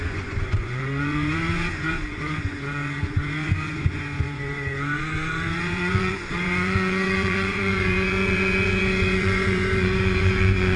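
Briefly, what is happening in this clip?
Two-up snowmobile's engine running under the rider at a steady high pitch, with a low rumble underneath.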